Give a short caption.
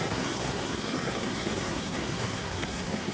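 Car driving on a gravel road, heard from inside the cabin: steady engine hum over a constant rush of tyre noise on the gravel.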